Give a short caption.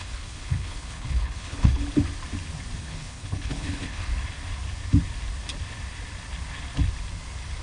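Wind rumble and choppy lake water against the hull of a bass boat, with a handful of dull low thumps.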